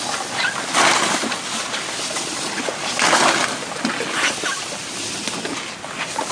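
Asian elephant moving through tall grass, the vegetation rustling and swishing against it. There are two louder bursts of noise, about half a second in and about three seconds in; the second is sharp and the loudest.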